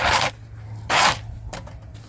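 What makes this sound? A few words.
shovel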